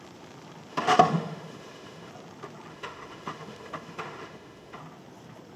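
Blue plastic bucket and its handle knocking and clattering as a young western lowland gorilla handles it: one loud clatter about a second in, then several lighter knocks and taps, over a faint steady hiss of rain.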